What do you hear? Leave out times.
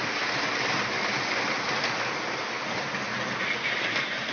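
Electric model train running along its track.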